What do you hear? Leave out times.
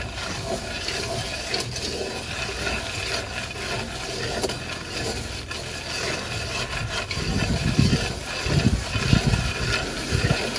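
Dry cocoa beans rattling and scraping against a black pot as they are stirred with a wooden stick during roasting.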